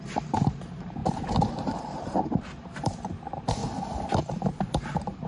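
Footsteps on a concrete floor: a string of sharp steps, roughly one every half second or so.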